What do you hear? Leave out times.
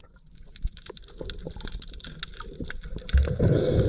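Water sloshing and gurgling as picked up by a camera underwater, muffled.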